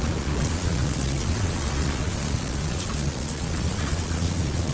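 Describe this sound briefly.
Steady heavy rain falling.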